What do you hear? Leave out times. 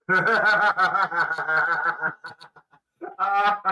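Men laughing in two bouts.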